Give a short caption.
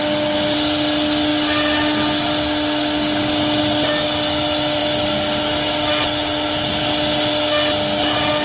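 CNC router spindle running steadily with a whine while its bit cuts a relief carving into a wooden panel, with the rushing noise of the cut under it.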